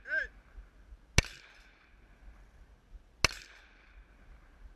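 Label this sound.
pistol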